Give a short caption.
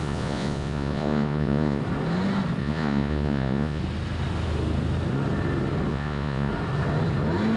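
Two-stroke stand-up jet ski engine running at speed, its pitch rising and falling repeatedly as the throttle is worked, over the hiss of water spray off the hull.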